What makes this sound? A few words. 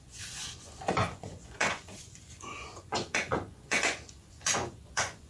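tool handling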